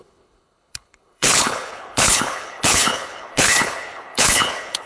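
Arsenal Democracy AD-15 AR pistol in 5.56 firing five suppressed shots through a SureFire SOCOM 556 RC2 suppressor, about 0.7 s apart, each a sharp report with a short ringing tail.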